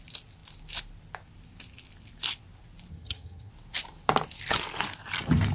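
Foam-bead slime (floam) crackling and popping as fingers press into it in a plastic tray. Scattered crackles come first, then a dense run of crackling near the end as the slab is pulled out of the tray.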